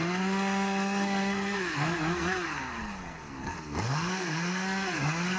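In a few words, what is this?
chainsaw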